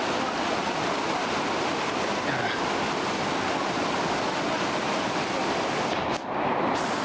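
Fast mountain creek rushing over rocks close by: a steady loud roar of whitewater, dipping briefly about six seconds in.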